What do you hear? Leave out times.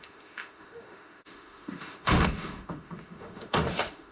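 Cookware being handled on an electric coil stove.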